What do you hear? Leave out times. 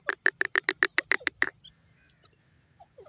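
Grey francolin calling.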